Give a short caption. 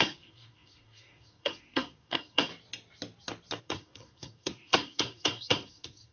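Flat steel spatula patting down on soft coconut barfi in a steel tray, pressing the almonds and raisins into it.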